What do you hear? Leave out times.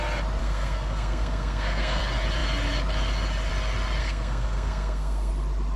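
A wood lathe running with a steady whine while a hand-held turning tool cuts the spinning wooden blank.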